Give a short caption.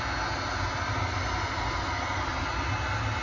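Steady machine noise: a continuous low rumble with hiss and a faint steady whine, unbroken.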